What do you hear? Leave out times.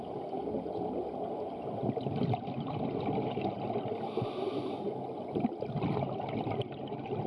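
Scuba divers breathing through their regulators underwater.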